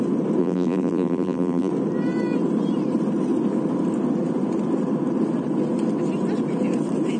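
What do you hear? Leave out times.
Steady cabin noise inside an Airbus A320-family airliner during the climb after take-off: the engines and the airflow past the fuselage make an even, loud rush, with a steady hum running under it.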